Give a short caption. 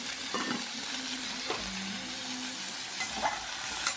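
Pans of food sizzling and bubbling on the stove: gueroba (guariroba palm heart) sautéing in chicken fat and chicken pieces bubbling in their broth. A handful of short metal clinks sound through it.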